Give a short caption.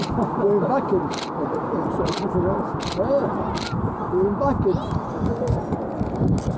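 Indistinct voices of people talking close by.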